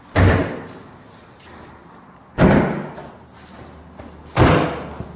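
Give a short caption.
A boot kicking hard against a front door fitted with kick-in reinforcement hardware.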